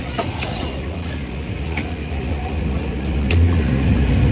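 A large knife chopping fish on a wooden block, a few sharp knocks, over a low engine rumble that grows louder near the end. Faint voices in the background.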